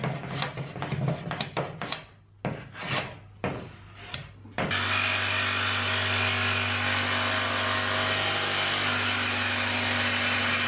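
A hand tool is rubbed in quick, irregular strokes along the edge of a plywood sheet. About four and a half seconds in, a cordless jigsaw starts and runs steadily, cutting through the plywood.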